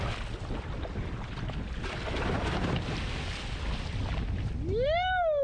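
Wind buffeting the microphone and sea water splashing against a boat's hull as a hooked yellowfin tuna is gaffed alongside. Near the end a single loud whoop sweeps up in pitch and then slides slowly down.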